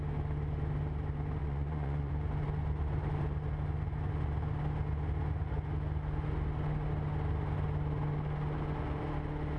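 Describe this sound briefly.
Rotorway 162F kit helicopter's engine and rotors running steadily on a landing approach, a constant loud drone with a deep steady hum.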